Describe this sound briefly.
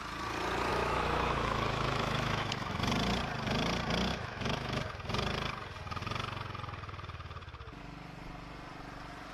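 Linhai 500cc four-stroke ATV engine running as the quad is ridden along a track, its pitch rising and falling with the throttle.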